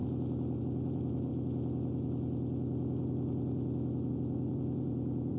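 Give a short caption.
Straight-piped 2015 Ford Mustang GT's 5.0 Coyote V8 idling loudly through open dual exhausts after a cold start.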